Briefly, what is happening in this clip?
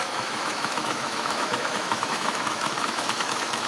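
Model railway trains running on the track.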